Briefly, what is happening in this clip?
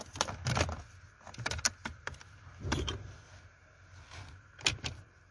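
Irregular hard plastic clicks, knocks and rattles as the A/C servo motor and linkage assembly is worked loose and pulled off the heater case.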